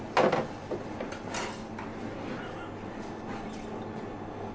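Glassware and crockery clinking: one sharp, loud clink about half a second in, a lighter clink about a second later, then a few faint ticks over steady low room noise.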